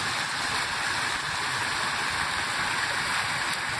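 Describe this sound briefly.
Fountain jets splashing into a stone basin.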